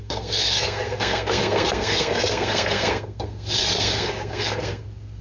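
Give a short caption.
Wire whisk beating melted gelatin into a whipped egg-yolk mixture in a stainless steel bowl.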